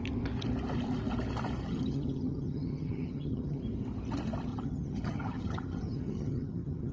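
A hooked fish splashing and swirling at the water's surface as it is played on a fly line, in short intermittent splashes over a steady low background noise.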